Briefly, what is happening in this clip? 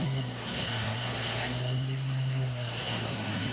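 Lamborghini Aventador Roadster's V12 with an IPE Innotech exhaust, running low and steady.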